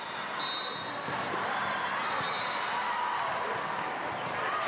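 Volleyball rally in a large, echoing sports hall: the ball thumps off hands and forearms a few times over a constant din of players' and spectators' voices.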